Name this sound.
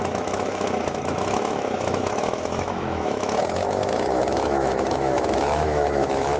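two-stroke engine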